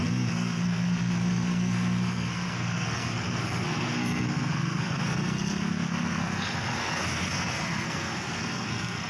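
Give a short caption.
Vehicle engines running close by over steady road traffic noise.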